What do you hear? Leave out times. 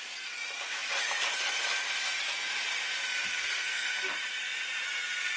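Battery-powered motorized TrackMaster toy engines running on plastic track: a steady whirring of small motors and gears with a faint high whine.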